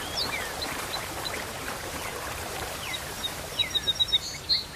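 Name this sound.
ocean and birds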